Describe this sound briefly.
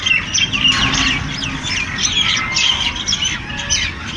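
Many small birds chirping and twittering at once: a dense, unbroken chorus of short high calls.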